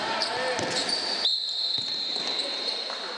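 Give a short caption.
A basketball dribbling on a hardwood court in a large echoing hall, with players' voices calling.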